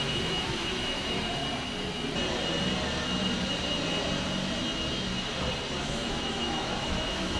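Steady background roar of a large covered hall, with a thin, constant high whine running through it and no distinct knocks or thuds.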